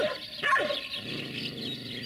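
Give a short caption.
A dog barking repeatedly in quick runs of short barks, with brief pauses between the runs.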